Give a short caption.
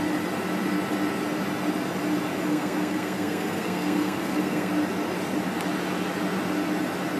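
Steady mechanical hum of a fan or ventilation unit with a few fixed pitches.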